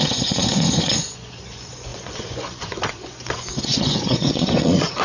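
A man snoring in his sleep: two long, rattling snores, the second starting about three and a half seconds in, each lasting well over a second.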